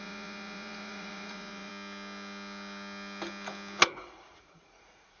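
Topweld 140 transformer stick welder (buzz box) giving a steady mains hum while switched on with no arc struck. About three and a half seconds in there are a few light clicks, then a sharp click as its switch is turned off, and the hum stops at once.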